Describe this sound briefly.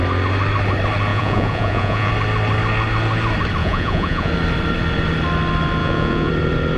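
Police motorcycle riding fast with its siren on, switching between a two-tone call and a fast warbling yelp over steady engine and road noise. The engine pitch climbs several times as it accelerates.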